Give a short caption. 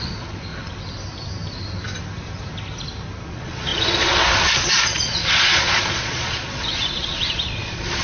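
A woman's shaky, gasping breaths in shock and distress, in a few surges.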